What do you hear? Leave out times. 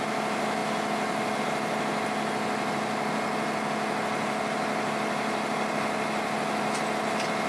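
Flatbed tow truck's engine idling steadily.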